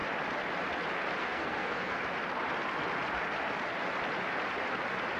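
Large audience applauding and laughing, an even, sustained wash of clapping that holds steady throughout.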